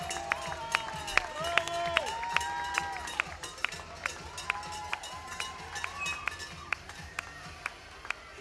IronMan 2014 Finish line, Frankfurt, Germany - IronMan Frankfurt 2014 Marathon Finish line
IronMan Frankfurt 2014
Marathon Finish Line - Cheers, cowbells and celebrations during the athletes arrival
Zoom H6 with SGH-6 Mic with wind muffler.